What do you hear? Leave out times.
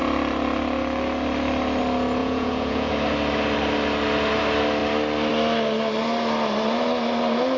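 Diesel pickup truck's engine at full throttle pulling a weight-transfer sled.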